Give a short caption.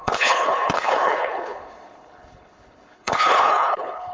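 Pistol shots hitting steel targets.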